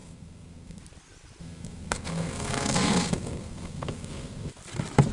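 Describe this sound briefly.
A cardboard shipping box being opened by hand: scattered scrapes, knocks and crinkling.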